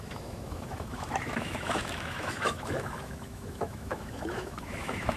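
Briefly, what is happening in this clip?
Water lapping against a small boat with some wind, and scattered light clicks and knocks.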